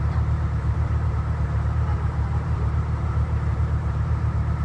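Tour boat's engine running steadily underway on a river: a loud, low drone with a regular throb.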